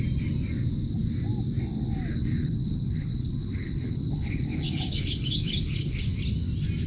種瓜路6號, Puli Township - Early morning
Bird calls, Frogs sound, Early morning, Cicadas cry, Distance aircraft flying through
Puli Township, Nantou County, Taiwan, 10 June 2015, ~06:00